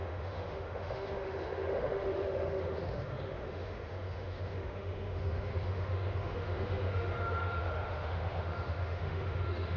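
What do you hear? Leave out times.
Airbus A330-200 with Rolls-Royce Trent 700 engines taxiing at low thrust while it turns onto the runway for take-off.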